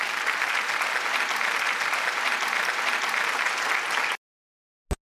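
Egg and ground-meat omelette sizzling in a frying pan: a dense, steady crackle that cuts off suddenly about four seconds in, followed by one sharp click.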